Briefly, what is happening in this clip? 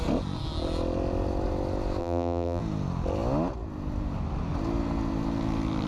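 Kawasaki KX250F four-stroke single-cylinder motocross engine under hard riding, heard close from on the bike: the revs climb and fall back again and again as it accelerates, shifts and slows around the dirt track.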